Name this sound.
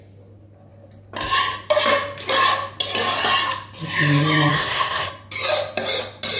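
spoon and pot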